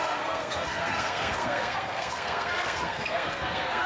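A handball bouncing repeatedly on an indoor court floor during play, over the steady murmur and voices of a large arena crowd.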